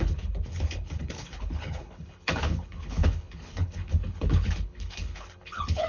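Labrador puppies' paws scrabbling and tapping on a hard floor, with irregular soft knocks and scuffles, and a short cry about five and a half seconds in.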